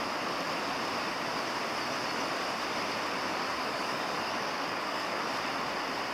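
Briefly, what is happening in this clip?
River current rushing steadily past the wading angler.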